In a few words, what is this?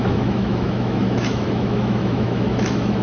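camera shutter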